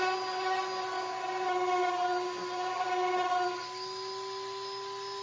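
DeWalt orbital sander with 120-grit sandpaper running at a steady whine, sanding hardened Bondo filler flush with the wood.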